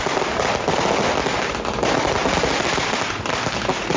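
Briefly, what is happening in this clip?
Dense firecrackers and fireworks going off all around, with many overlapping bangs and crackling.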